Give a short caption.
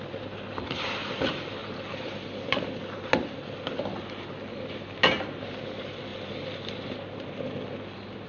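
A cooking utensil scraping and knocking against a metal wok as raw rice is stirred into chicken curry, with irregular clanks.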